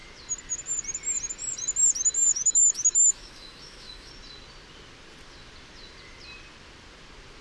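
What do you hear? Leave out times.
Male firecrest singing.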